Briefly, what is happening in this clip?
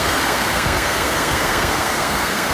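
Ocean surf washing on a beach: a steady, even hiss with little rise and fall.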